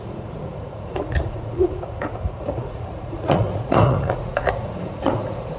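Light plastic clicks and knocks as a 1993 Acura Legend's blower motor, with its squirrel-cage fan wheels, is handled and seated into its plastic blower housing. The knocks are scattered and irregular, the loudest a little over halfway through.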